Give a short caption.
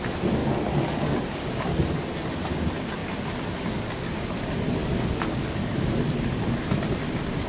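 Thunder rumbling over steady rain.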